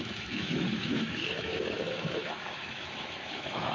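Tap water running into a plastic colander of kemangi (lemon basil) leaves, splashing as a hand rubs and turns the leaves under the stream.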